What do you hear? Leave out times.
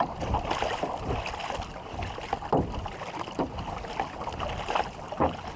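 War canoe paddles splashing and pulling through the water, with water washing around the boat and an occasional sharper splash or knock.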